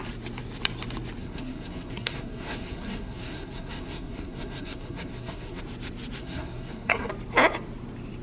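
Light clicks and rubbing of plastic sunglasses frames being handled after their lenses have been snapped in, over a steady low hum. There are a couple of louder rustles near the end.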